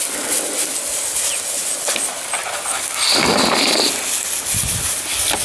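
Puppies' paws pattering and rustling through dry grass as they run and play, with a louder scuffle of rustling about halfway through, when two of the puppies tussle.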